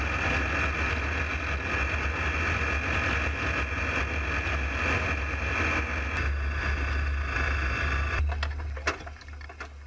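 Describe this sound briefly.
Light aeroplane's engine and propeller running steadily in flight, with a steady drone over rushing air.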